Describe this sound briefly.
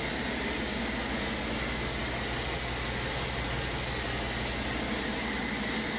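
Cummins ISX15 15-litre inline-six diesel running steadily on an engine test stand, with a steady high whine above the engine note.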